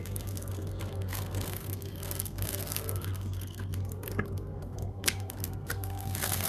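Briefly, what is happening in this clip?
Thin plastic bakery bag crinkling around a flaky pastry as it is held and bitten, with the crisp crust crunching.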